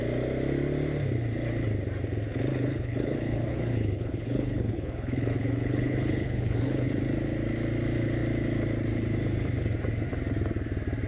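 Small four-wheeler (ATV) engine running steadily under the rider, its pitch shifting a little with the throttle.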